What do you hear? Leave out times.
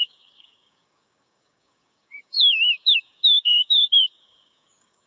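Oriental magpie-robin (kacer) singing.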